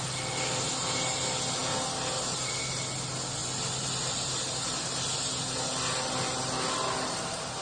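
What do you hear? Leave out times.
Wood crusher (sawdust machine) running steadily while shredding wood and blowing sawdust out of its discharge chute: a loud, even rushing noise with a low hum.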